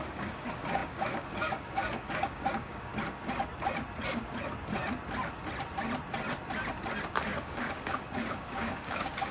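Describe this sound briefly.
Stepper motors of a gantry CNC machine whirring as it moves a pen along the lines of a kanji drawing on paper, the tone shifting constantly as the axes change direction, with many small clicks.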